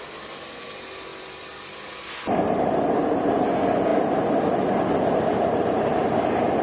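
Concrete-pole factory machinery running with a steady hissing noise. About two and a half seconds in, it cuts abruptly to a louder, steady rumbling machine noise.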